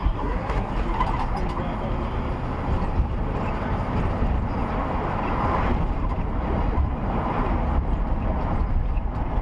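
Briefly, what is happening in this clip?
Steady road and engine noise inside a car's cabin as it drives in traffic and picks up speed.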